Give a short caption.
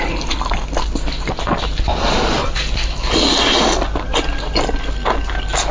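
Close-miked eating sounds: noodles slurped and chewed wetly, with chopsticks clicking against the plate and food.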